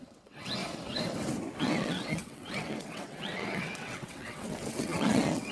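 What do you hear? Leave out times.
Traxxas Maxx RC monster truck driven hard on gravel: its brushless electric motor whines up and down in pitch through several bursts of throttle, over the gritty noise of the tyres on gravel.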